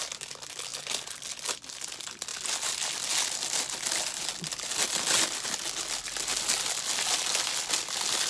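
Clear plastic gift bag being opened and handled: dense, continuous crinkling, busiest in the middle.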